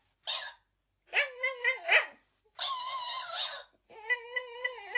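A Shiba Inu vocalizing in about four short bouts of a second or so each: wavering, high-pitched calls with brief pauses between them.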